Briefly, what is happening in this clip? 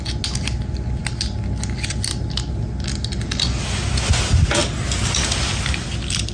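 Irregular small clicks and taps of a toy ambulance's plastic and metal parts being handled by hand, its base plate and body pieces knocking and snapping together.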